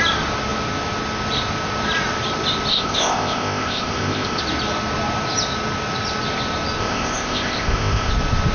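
Small songbirds chirping in short, scattered high calls over a thin steady tone. A louder low rumbling noise comes in near the end.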